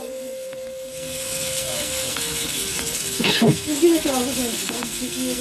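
Pressure cooker on a stove venting steam with a steady hiss that comes in about a second in.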